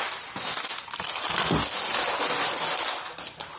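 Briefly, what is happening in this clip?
Clear plastic bag of pretzels crinkling as it is handled, in uneven bursts.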